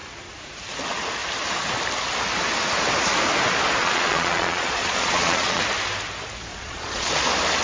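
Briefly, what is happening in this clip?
Surf washing up on a sandy beach: the rush of water swells and fades as several waves come in and draw back.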